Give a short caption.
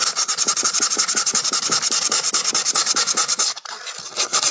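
Plywood board being sanded by hand: rapid, continuous back-and-forth rubbing strokes.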